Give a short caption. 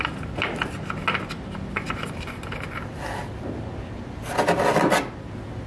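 Oil fill cap with its dipstick being twisted loose by hand on a 125cc mini jeep engine: short rubbing squeaks as it turns.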